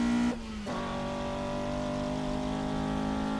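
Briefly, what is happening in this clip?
Toyota 4A-GE 20-valve 'blacktop' four-cylinder engine with individual throttle bodies and open intake trumpets, revving high under hard acceleration.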